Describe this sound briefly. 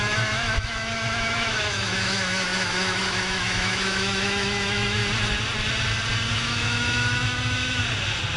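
IAME Leopard 125cc two-stroke kart engine at racing speed, heard from the driver's seat. Its pitch climbs steadily as it accelerates and drops sharply under braking into corners, several times.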